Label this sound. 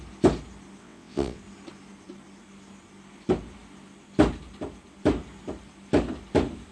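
knocking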